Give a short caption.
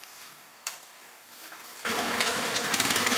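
Royal Enfield Himalayan's single-cylinder engine pulling away.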